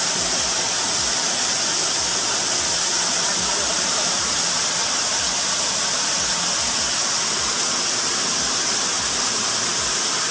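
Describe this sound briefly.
Pressurised water rushing through the cistern's open float-valve inlet, with a fine spray hissing from a small pipe fitting on the valve: a steady, even rushing hiss that does not change.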